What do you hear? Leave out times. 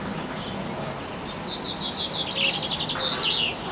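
Small birds chirping.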